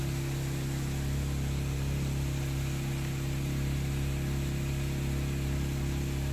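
Speedboat engine running steadily with the boat under way, a constant even drone that holds one pitch, over a steady hiss.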